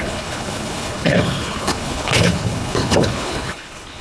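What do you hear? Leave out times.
Hands washing vegetable pieces in water in a clay bowl: small splashes and drips.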